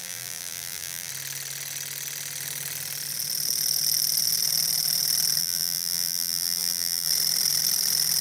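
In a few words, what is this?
Stirling engine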